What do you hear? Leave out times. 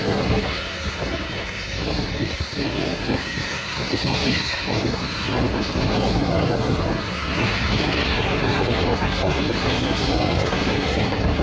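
ATR 72-600 twin-turboprop airliner's engines and propellers running.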